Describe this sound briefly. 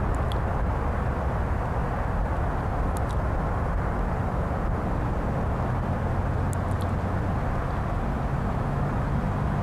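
A car passing by on a nearby road.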